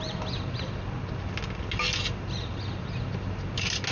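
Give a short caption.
A handful of light clicks, taps and faint metallic rattles as a thin metal PCB stencil and a plastic caliper are handled and positioned, over a steady low hum.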